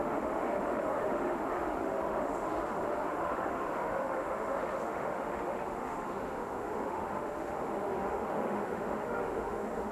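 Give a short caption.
Steady distant drone of a Class 233 'Ludmilla' diesel locomotive and its Kolomna 12D49M engine, approaching but still out of sight, with a few faint high chirps over it.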